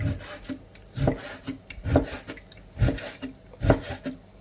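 A large kitchen knife slicing raw beef into thin strips on a wooden cutting board: each stroke draws the blade through the meat and ends in a knock on the board, six strokes at about one a second.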